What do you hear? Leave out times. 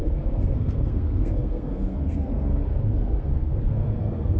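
Steady low rumble of a Mercedes-Benz GLC220d cruising on an expressway: road, tyre and engine noise, with a few faint light ticks.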